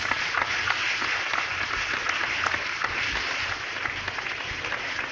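Crowd applause, a dense patter of many hands clapping. It starts suddenly and eases off slightly toward the end.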